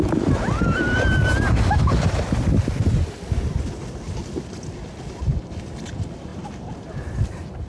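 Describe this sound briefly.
Sleds scraping and hissing over packed snow as they push off.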